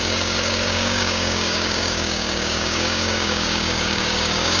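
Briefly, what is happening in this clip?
Small petrol engine of a mini motor-cultivator running steadily as its tines till soil.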